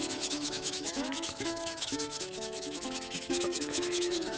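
120-grit sandpaper, folded in three, rubbed by hand over a soapstone oloid in quick, even back-and-forth strokes, working out the scratches left by 80 grit.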